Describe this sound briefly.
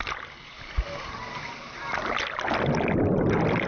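Water splashing and gushing in loud irregular bursts, heard close up from water level.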